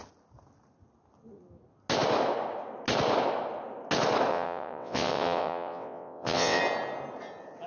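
Five pistol shots from a Glock 22 in .40 S&W, about a second apart with the last a little later, each followed by an echo that fades over the next second.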